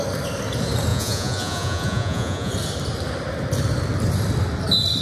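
Scattered thumps and knocks over a steady background din in a large, echoing room, with a brief high squeak about five seconds in.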